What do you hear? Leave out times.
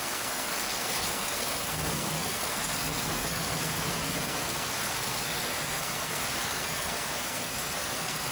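Heavy rain pouring steadily onto grass, trees and a tiled patio, an even hiss.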